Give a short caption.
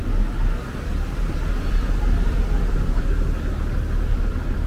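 Street traffic.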